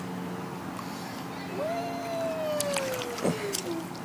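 A single drawn-out, voice-like call that starts about halfway in and falls slowly in pitch over about two seconds, with a few soft clicks near its end.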